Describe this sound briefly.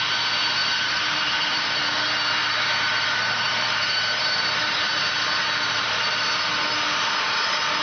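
Jet engines of a Condor Boeing 767-300ER on landing: a steady rush of jet noise.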